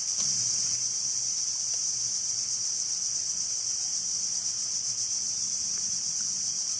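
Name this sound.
insects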